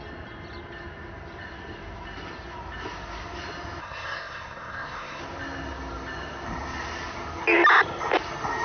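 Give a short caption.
An Amtrak train led by an ACS-64 electric locomotive passes through the station at speed.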